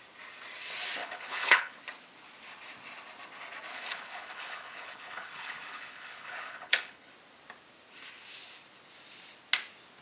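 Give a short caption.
A sheet of copper tissue foil being handled and folded by hand: rustling and rubbing as it is flexed and creases are pressed flat, with a few sharp crackles.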